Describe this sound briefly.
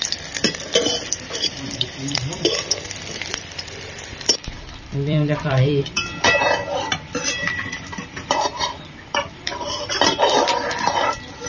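Boiled eggs sizzling and crackling as they fry in an iron wok.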